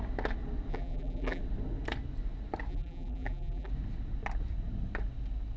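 Stiletto heels clicking on a paved sidewalk in a steady walking rhythm, a sharp tap about one and a half times a second, heard from inside a car.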